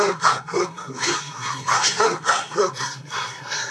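A person's rapid, ragged gasping breaths, about three to four a second, many with a short voiced catch.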